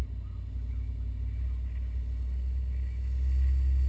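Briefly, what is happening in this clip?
Car being driven, heard from a camera mounted on the outside of the car.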